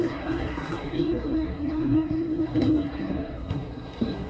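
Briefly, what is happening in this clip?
Outdoor foot-volleyball game: players shout short calls, and the ball is kicked sharply a few times.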